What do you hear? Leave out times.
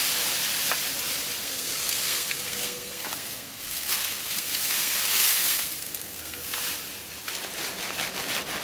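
Dry hay rustling and crackling as it is handled.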